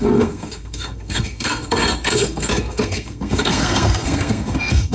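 Adjustable wrench working a brass compression nut on a copper gas pipe: scattered small metal clicks and scrapes as the nut is loosened and then turned by hand, with a sharper knock near the end.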